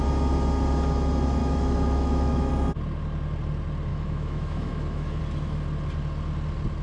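Kubota SVL75-2 compact track loader's diesel engine running steadily, loud from inside the cab. About two and a half seconds in, the sound drops suddenly to a quieter steady idle heard from outside the machine.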